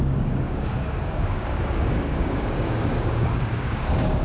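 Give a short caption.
Hong Kong electric double-decker tram running along street rails, heard from aboard: a steady low rumble of wheels and motor, with a few sharp clacks.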